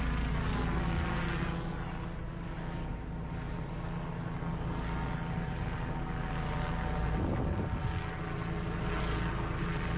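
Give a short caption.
Medical helicopter flying overhead: a steady drone of rotor and turbine engine with a layered hum.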